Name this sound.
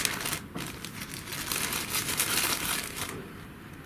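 plastic bag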